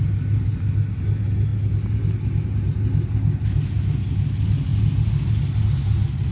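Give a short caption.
LS1 5.7-litre V8 idling steadily through Speed Engineering 1 7/8-inch stainless long-tube headers and a 3-inch stainless true dual exhaust with quad tips: an even, low exhaust note.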